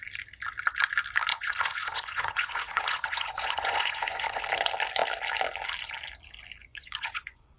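Tea poured in a thin stream into a porcelain cup, splashing and bubbling as the cup fills for about seven seconds, then tapering to a few last drips as the pour stops.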